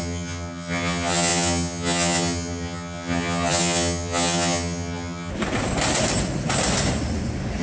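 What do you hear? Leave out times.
Freight train of autorack cars rolling past close by: a steady low rumble with a running clickety-clack of steel wheels over rail joints.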